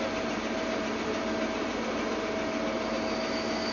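XYZ SM2000 CNC turret mill running: a steady mechanical whirr with a constant mid-pitched whine, and a thin high whine joining about three seconds in.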